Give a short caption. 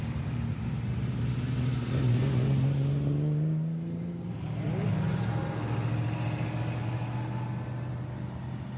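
Vintage and classic cars driving past one after another, their engines swelling as each one approaches and fading as it goes.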